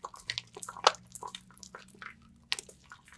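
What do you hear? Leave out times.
Soaked, mushy bar soap and its lather being squeezed and worked: dense, irregular crackling and squelching.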